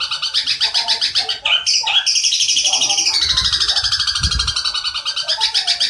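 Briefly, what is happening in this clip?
Eurasian tree sparrow chattering, from a bird-training recording meant to teach young long-tailed shrikes: repeated high, falling, rattling calls.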